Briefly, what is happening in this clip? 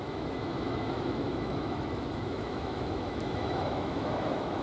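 Boeing 747-400's jet engines running on the runway.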